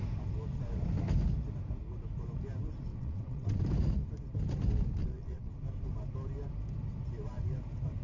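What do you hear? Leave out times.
Road and engine noise inside a moving car's cabin, a steady low rumble, with a few short knocks or bumps scattered through it.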